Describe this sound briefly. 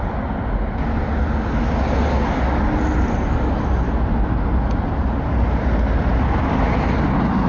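City street traffic: a steady rumble of cars running past.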